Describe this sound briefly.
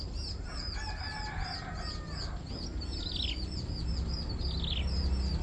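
Small birds calling.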